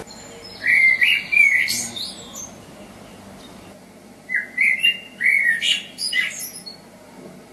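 Common blackbird singing: two phrases, each a low fluting warble followed by a high, squeaky twitter.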